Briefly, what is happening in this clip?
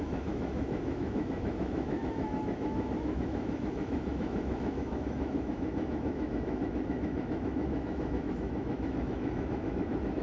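Staten Island Railway R44 subway car running along the line, heard from inside the car: steady low noise of wheels on rails, with a faint thin whine higher up.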